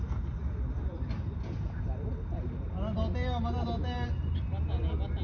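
Players' voices calling out across a baseball field, with one drawn-out shouted call about two and a half seconds in, over a steady low rumble.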